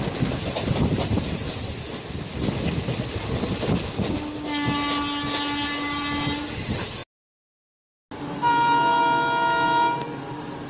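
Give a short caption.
Indian Railways express train running fast, heard from its open doorway as a rushing rattle of wheels on track.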